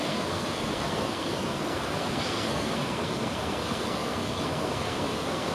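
Steady, even rushing noise with no calls or distinct sounds in it.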